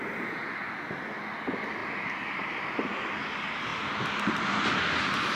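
A car approaching on the road, its engine and tyre noise a steady hiss that grows slowly louder, with a few faint pops of distant fireworks.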